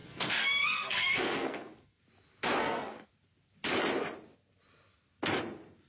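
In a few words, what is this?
dog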